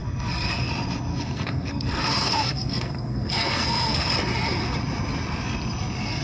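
Small electric motor and gears of a 1.9-scale RC rock crawler whining steadily as it drives, with a brief louder stretch about two seconds in.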